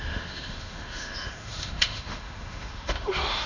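Rumble and knocks of an action camera being handled and carried around outdoors, with wind on the microphone and a few faint high chirps in the background.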